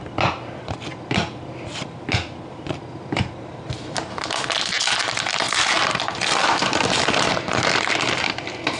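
A few sharp clicks about once a second as trading cards are flipped through, then about four seconds of loud crinkling and tearing as a card pack's wrapper is ripped open.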